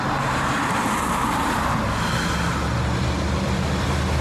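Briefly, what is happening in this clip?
Steady low hum heard from inside a car, with road traffic passing outside.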